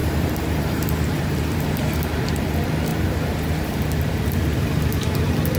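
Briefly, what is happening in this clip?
Steady street background of traffic noise, a constant low hum under a hiss, with an egg roti frying quietly on a flat metal griddle.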